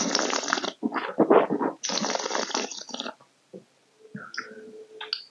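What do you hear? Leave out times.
A wine taster aerating a mouthful of red wine, drawing air through it in several noisy slurping pulls.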